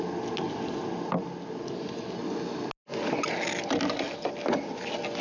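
Metal finds clinking and clanking as they are handled on a magnet-fishing magnet: one sharp knock, then after a short break a run of irregular clicks and clanks. A steady low rumble runs underneath.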